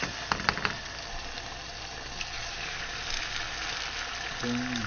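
Hot oil with chilli powder sizzling in a small ceramic non-stick frying pan, as a wooden spoon stirs it and an egg goes in to fry. A few sharp clicks come about half a second in.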